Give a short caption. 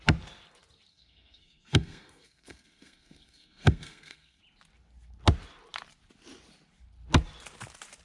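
Brades Tasmanian pattern axe chopping into a log.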